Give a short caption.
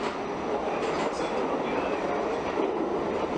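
Interior of an R46 subway car running at speed: a loud, steady rumble of wheels on rail with a whine that rises slowly in pitch.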